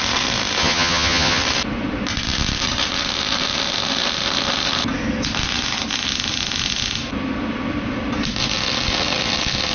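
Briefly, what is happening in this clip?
MIG welder laying weld beads on the steel frame: the arc's steady crackle and sizzle comes in four runs with short pauses between.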